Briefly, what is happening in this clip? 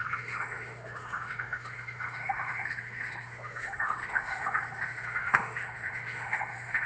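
Heavy rain falling on a concrete yard, with water splashing and dripping.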